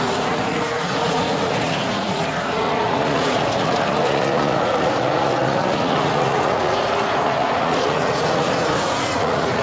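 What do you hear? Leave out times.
Super late model stock cars racing on a short oval: several V8 engines run at once, their pitch rising and falling steadily as the cars circulate and pass.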